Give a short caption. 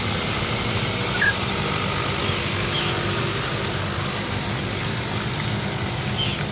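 Engines of hearse vans running as they roll slowly past, a steady low hum, with a few short high chirps over it.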